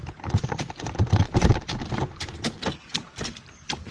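Knocks and taps in a small boat as someone shifts about in it. A few dull knocks come in the first two seconds, followed by a run of irregular sharp clicks.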